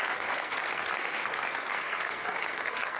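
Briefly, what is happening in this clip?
Audience applauding.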